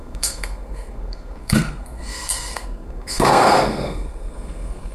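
Handheld gas blowtorch being lit: a few clicks and one sharp, loud click, then the flame catches with a sudden whoosh about three and a half seconds in and settles into a faint, steady high hiss.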